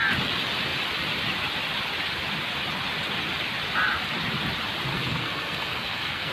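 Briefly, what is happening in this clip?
Heavy rain falling steadily on wet ground.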